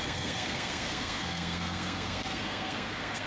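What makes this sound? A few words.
freight train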